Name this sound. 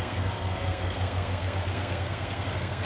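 passenger train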